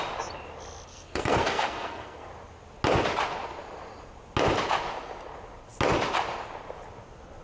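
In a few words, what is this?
gunshot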